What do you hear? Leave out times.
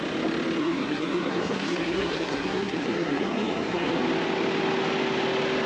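An engine running steadily.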